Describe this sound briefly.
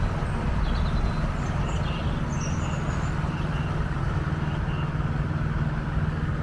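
Steady low hum of the rigid inflatable boat's outboard engine running at low speed, with wind rumbling on the microphone.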